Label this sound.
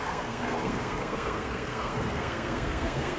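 ambience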